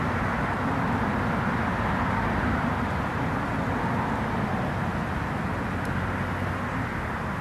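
Steady outdoor background noise: an even, low rumble with no distinct events.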